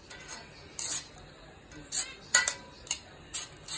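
Metal tongs clinking and scraping against a stainless steel pan while stirring vermicelli in water: about seven irregular strokes, the loudest about two and a half seconds in.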